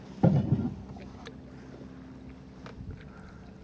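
Kayak paddle working the water: one loud splash about half a second in, then two fainter ones near one and a half and three seconds, over a faint steady low hum.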